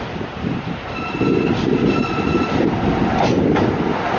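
JR Hachinohe Line KiHa E130 diesel railcar pulling into the platform: a steady low rumble of engine and wheels, two short high tones about a second in, and sharp rail-joint clicks near the end. A brake squeal sets in as the train slows.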